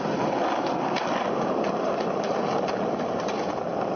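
Skateboard wheels rolling over asphalt: a steady rolling noise with a few light clicks scattered through it.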